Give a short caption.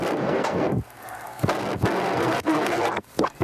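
Recyclable waste handled as an instrument: plastic packaging and paper crumpled and crinkled, with many sharp crackles and knocks.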